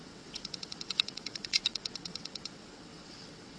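A rapid, even run of small, sharp clicks, about ten a second for some two seconds, starting just under half a second in, over low room tone.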